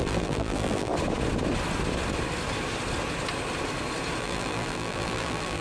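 Freight train tank cars rolling over the rails, a steady low rumble that drops off about one and a half seconds in as the end of the train moves away.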